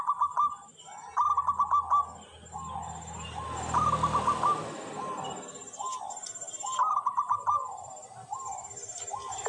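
Zebra dove (perkutut) singing: four bursts of quick clipped coos, with slower single rising-and-falling coo notes in between.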